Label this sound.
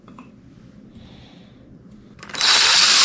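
impact driver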